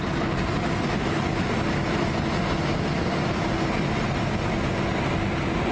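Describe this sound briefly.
Steady cabin noise inside a Boeing 767-200 airliner on approach to landing: the drone of its twin jet engines and the rush of airflow, with a steady low hum.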